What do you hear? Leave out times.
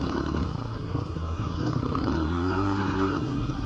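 Yamaha Raptor sport quad's single-cylinder four-stroke engine running as it is ridden along a rough dirt trail, its pitch rising and falling again and again as the throttle is opened and eased off, with some clattering of the machine over the bumps.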